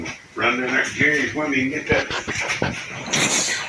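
A person's voice speaking briefly, words not made out, with a couple of small clicks and a short hiss near the end.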